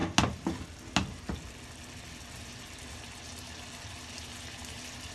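A wooden spatula knocks against a red nonstick sauté pan four times, then mushroom pan sauce sizzles low and steady as a knob of butter melts into it.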